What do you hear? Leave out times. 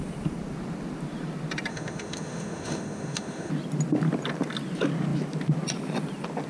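Scattered sharp clicks and taps from hands working a baitcasting rod and reel.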